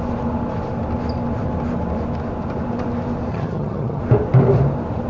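A steady low hum, with a short pair of knocks, like something hard being handled or set down, about four seconds in.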